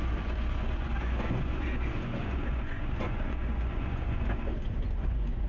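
Steady low rumble of a vehicle moving slowly over a rough, damaged dirt road, with scattered light clicks and rattles.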